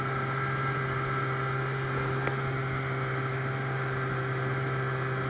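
Outboard motor pushing a small aluminum jon boat, running at a steady even speed, with one faint tick about two seconds in.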